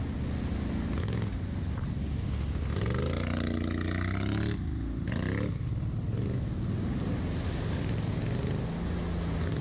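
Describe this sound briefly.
Quad bike (ATV) engine running as it is ridden through mud, its pitch rising and falling with the throttle.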